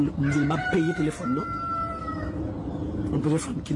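A rooster crowing once, a single long call of about two seconds, under a man talking.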